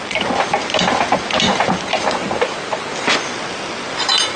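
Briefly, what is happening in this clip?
Thread tap in a drill press chuck being turned by hand, cutting threads into a metal manifold block: irregular clicks and ticks as the press is worked.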